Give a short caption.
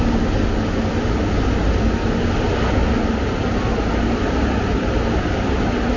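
Heavy rain falling, a steady rushing noise.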